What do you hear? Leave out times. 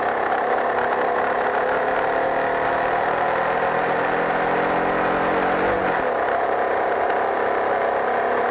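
Single-seater race car's engine running under load on track, recorded from the car itself, with steady wind and road noise.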